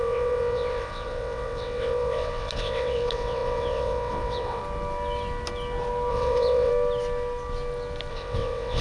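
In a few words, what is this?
siren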